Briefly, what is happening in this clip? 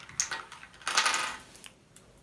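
Irregular handling noises of small plastic slime tubs being set down and knocked together on a glass tabletop, with rustling of a foil toy packet.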